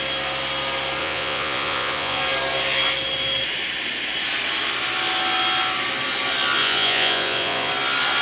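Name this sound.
table saw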